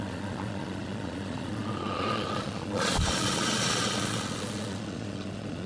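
A person's breath: a short, forceful exhale through the nose, heard as a rush of air lasting about two seconds, with a low pop on the microphone as it starts about two and a half seconds in. A faint steady hum runs underneath.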